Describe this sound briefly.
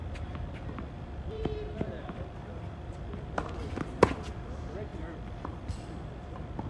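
Tennis balls struck by rackets and bouncing on a hard court.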